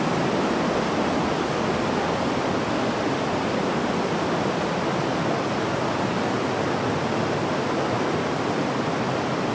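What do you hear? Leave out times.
Fast mountain river rushing over boulders and rapids: a steady, even rush of water.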